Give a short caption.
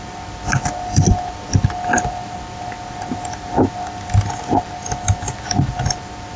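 Computer keyboard being typed on: irregular key clicks in quick runs.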